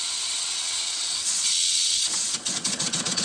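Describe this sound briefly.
Stuart Progress model steam engine run on compressed air: a steady hiss as the air is let in.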